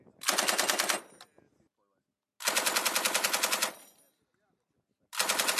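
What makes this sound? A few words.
machine gun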